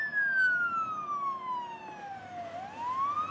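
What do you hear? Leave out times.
A fire truck's engine fades as the truck drives away.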